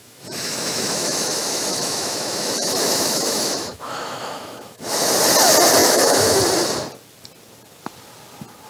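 A person blowing on freshly glued parts to dry the glue: two long blows of about three and two seconds, the second louder, with a short, weaker breath between them.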